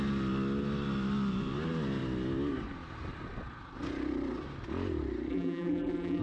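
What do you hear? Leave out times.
KTM enduro dirt bike engine under way on a dirt trail, revving up and down with the throttle.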